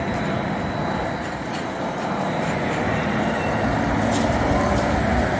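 Street traffic going by: cars and an electric trolleybus driving past close by. A faint high whine comes in during the second half.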